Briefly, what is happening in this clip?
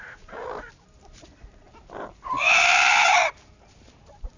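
A flock of chickens clucking close by, with scattered short clicks and calls.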